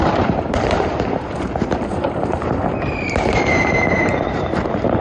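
Firecrackers going off: many sharp bangs and cracks at irregular intervals over a steady crackle, with a faint whistle that falls slightly in pitch about three seconds in.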